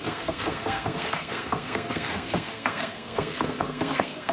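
Chef's knife rapidly chopping garlic on a plastic cutting board: a quick, uneven run of knife taps against the board.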